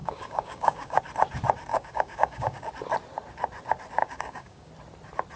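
A small hand-held cutting tool scraping back and forth on the rind of a small pumpkin in quick, even rasping strokes, about four a second. It pauses briefly near the end, then starts again. The tool is making little headway into the skin.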